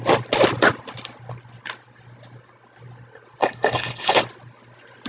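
Plastic shrink wrap crinkling and tearing as it is pulled off a record, in a few short crackles near the start and again about three and a half seconds in.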